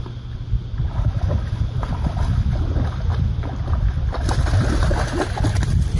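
Wind rumbling on the microphone, then water splashing from a little after three and a half seconds in as a hooked fish thrashes at the surface beside the float.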